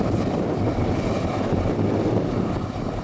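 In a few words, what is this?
jet engine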